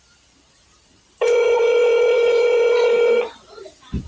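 Telephone ringback tone heard through a phone's speaker: one steady ring about two seconds long, starting about one and a half seconds in. It is the sound of an outgoing call ringing on the other end, not yet answered.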